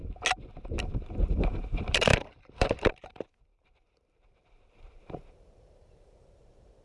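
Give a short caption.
Sharp knocks and rustling from an action camera strapped to a running dog's harness as she pushes through woodland undergrowth.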